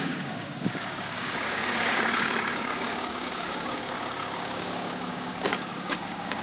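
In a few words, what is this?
diesel engine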